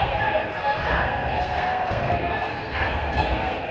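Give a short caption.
A basketball bouncing on a hardwood gym floor in irregular thuds as it is dribbled and played, over the steady, indistinct voices of players and spectators in the gymnasium.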